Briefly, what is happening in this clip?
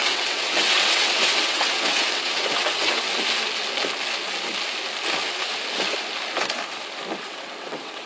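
Heavy typhoon rain hitting a car's roof and windshield, heard from inside the cabin as a dense hiss.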